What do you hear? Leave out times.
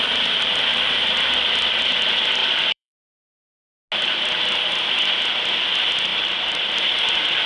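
Yellow Eurocopter EC135 trauma helicopter climbing away after takeoff: steady turbine and rotor noise.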